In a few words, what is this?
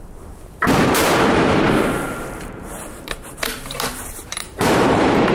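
rifle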